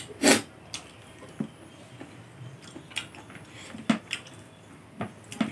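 A person chewing a mouthful of rice and greens eaten by hand, with irregular wet mouth clicks and smacks, the loudest about half a second in.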